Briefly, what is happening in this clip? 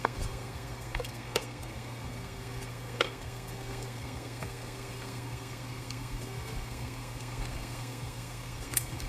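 Chicken pieces sautéing in a stainless steel pot with a light sizzle, and about fifteen scattered sharp clacks as the pieces are turned and knock against the pot, over a steady low hum.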